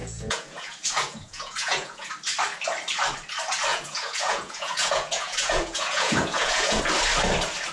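A child splashing in a bathtub, the bathwater sloshing in quick irregular splashes that die down near the end.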